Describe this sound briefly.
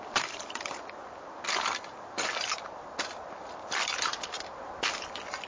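Nike Air Max 90 sneakers stomping on the broken plastic body of a Ferrari model toy car on gravel. The plastic snaps and the stones crunch underfoot in about eight irregular sharp cracks.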